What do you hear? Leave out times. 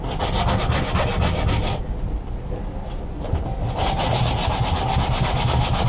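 Sandpaper rubbed by hand over a lawnmower engine's sheet-metal cover.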